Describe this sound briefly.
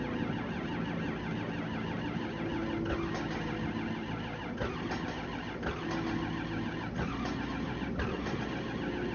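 John Deere 4630's turbocharged six-cylinder diesel being cold-started without its block heater.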